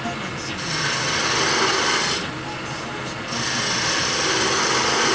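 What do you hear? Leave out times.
Wood lathe spinning a small wooden knob blank while a hand-held turning chisel cuts it, a scraping, hissing cut of steel on wood.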